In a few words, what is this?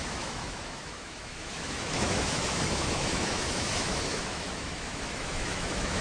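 ocean waves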